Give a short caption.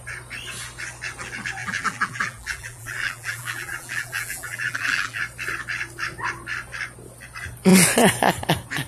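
A flock of domestic ducks quacking and chattering in many short, quick calls.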